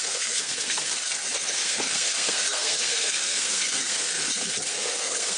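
32 by 24 inch scrap-recycling hammer mill running, a loud, steady hiss with many scattered sharp clicks and rattles from material being smashed inside.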